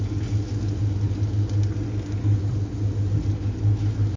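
Chopped onion sizzling in hot oil in a karahi as it is stirred, over a steady low hum. The sound cuts off suddenly near the end.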